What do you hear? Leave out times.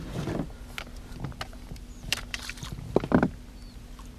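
Scattered light knocks, clicks and rustles of handling a freshly caught pike and tackle in a small boat.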